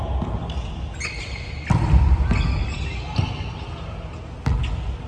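Volleyball struck by hands and arms during a rally: about five sharp hits, the loudest about two seconds in and near the end, each echoing in the gymnasium.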